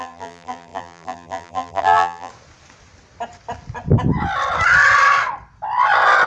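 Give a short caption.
Domestic chickens: a hen clucking in a quick steady series of short calls.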